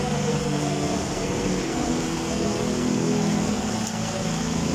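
Heavy rain pouring down on rooftops, a steady, even hiss.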